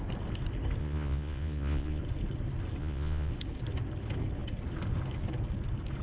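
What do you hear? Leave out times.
Wind buffeting the microphone of a camera on a moving bicycle, a steady low rumble, with a few sharp clicks scattered through it.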